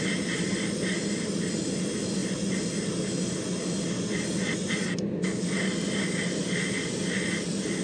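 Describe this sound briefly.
Paint sprayer hissing as it coats a Zippo lighter with white paint.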